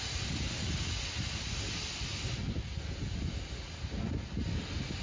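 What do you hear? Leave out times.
Steam locomotive venting steam.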